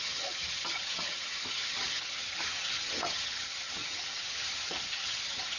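Onions, tomatoes and spice powders sizzling gently over low heat in a non-stick pan. A spatula scrapes and taps against the pan in short strokes about every half second to a second as the mixture is stirred.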